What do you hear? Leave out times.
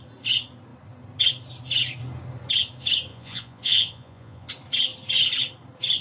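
Budgerigars chattering.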